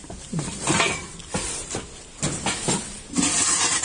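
Clinking and scraping noises in about four short bursts, roughly a second apart.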